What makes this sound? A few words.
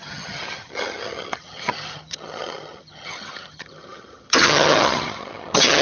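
rifle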